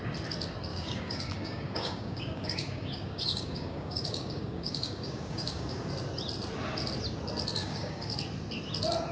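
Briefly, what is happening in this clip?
Fast, regular high-pitched chirping over a steady low background hum, with a few sharp taps.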